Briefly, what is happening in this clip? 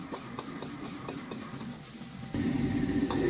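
Stir-frying in a wok over a gas wok burner: food sizzling and a metal ladle scraping and knocking against the wok, over the steady noise of the burner flame.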